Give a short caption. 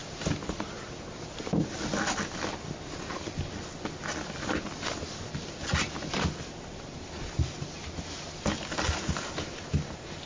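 Two kittens play-fighting, scuffling and tumbling on a floor mat: irregular soft thumps of paws and bodies with brief rustles.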